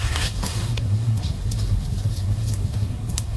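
Hands handling cardstock: faint rustling and a few small ticks as twine is pressed down under a strip of tape on the back of a card, over a steady low hum.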